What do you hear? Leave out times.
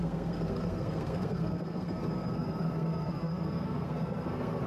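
Small helicopter's engine and rotor heard from inside the cabin, running steadily in flight: a loud, even drone with a thin steady whine above it.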